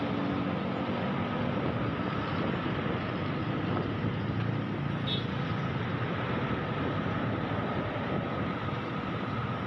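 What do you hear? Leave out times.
Steady wind rush with engine and road noise from a motorcycle riding through city traffic, and a steady high whine under it.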